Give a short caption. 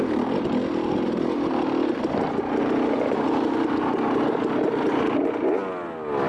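Dirt bike engine running as the bike rides a rough trail, heard from the rider's helmet camera with rattle from the ride.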